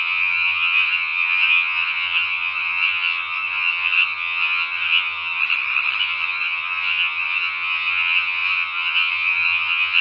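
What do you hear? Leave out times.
A steady night chorus of many frogs croaking, a dense unbroken wall of rapid calls.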